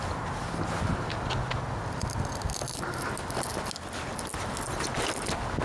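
Pliers picking and tearing at the paper and tape wrapping on a microwave oven transformer's winding to expose the wire: an irregular run of crackles, scrapes and small metal clicks.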